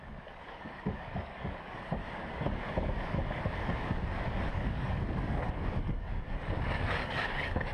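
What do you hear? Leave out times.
A boat on its steel launching cradle sliding down a slipway into the sea.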